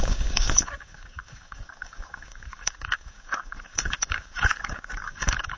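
Mountain bike rattling over a rough dirt track, picked up by a camera mounted at the handlebars: a denser rush with a sharp knock about half a second in, then sparse irregular clicks and rattles from the bike over the stones.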